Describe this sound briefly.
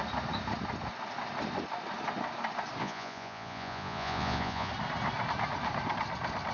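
Shantui DH17C2 bulldozer's diesel engine running steadily as the dozer works.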